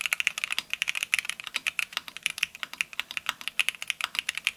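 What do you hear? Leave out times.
Typing on a QK75 mechanical keyboard with a POM plate and factory-lubed Gateron Cap V2 Milky Yellow linear switches under Drop DCX keycaps: a fast, steady run of keystroke clacks, broken by short pauses a few times.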